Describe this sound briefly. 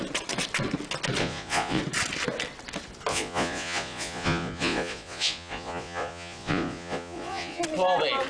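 Basketball bouncing on a concrete driveway, a long run of irregular dribbles and thuds.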